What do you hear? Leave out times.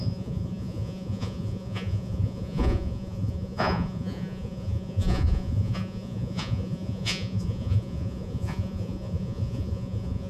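Kitchen items being handled on a counter: scattered knocks and clinks of dishes and utensils.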